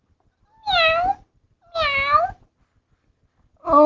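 Two meows, each about half a second long with a bending pitch, voiced by a person for the toy cat.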